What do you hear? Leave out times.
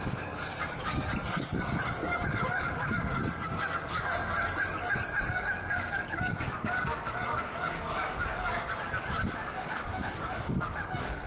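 Three beavers gnawing bark off a wet log: irregular crunching and crackling of teeth on wood. Behind it runs a continuous chorus of animal calls.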